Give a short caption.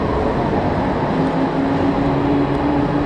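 Electric bike riding at a steady speed.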